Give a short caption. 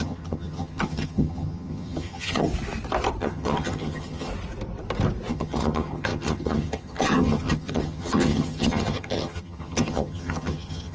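Hand work on a car's underside: scattered clicks, knocks and clatters of plastic and metal parts being handled and fitted.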